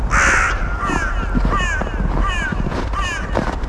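Crow cawing: one loud harsh call, then four shorter falling caws spaced about three-quarters of a second apart.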